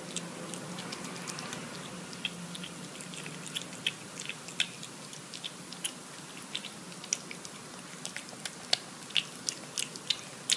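Kitten eating wet cat food from a stainless steel dish: faint, irregular wet chewing clicks, sparse at first and coming thicker from about two and a half seconds in.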